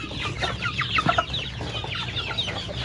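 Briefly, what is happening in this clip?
Free-ranging native village chickens clucking in a coop, with scattered short calls over a steady, dense high-pitched chatter.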